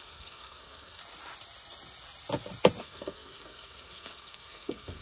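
Chopped bacon sizzling in a frying pan, a steady frying hiss, with a few short knocks and clicks near the middle.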